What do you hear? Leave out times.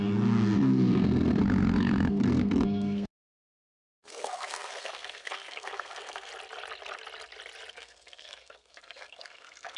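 Coffee poured from a GSI French press into an insulated mug.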